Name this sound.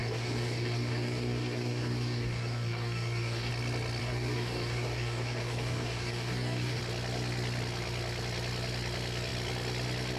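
car engine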